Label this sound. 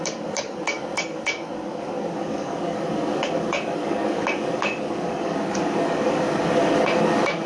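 hammer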